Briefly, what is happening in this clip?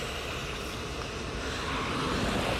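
Roadside traffic noise: vehicle engines running and passing, with a few brief high beeps.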